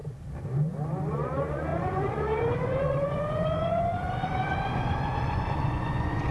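Vectrix VX-1 electric maxi-scooter accelerating from a stop: its straight-cut reduction gear whines. The whine begins about half a second in, rises steadily in pitch as the bike speeds up and levels off near the end, over a steady low rumble.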